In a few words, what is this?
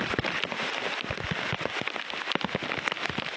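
rain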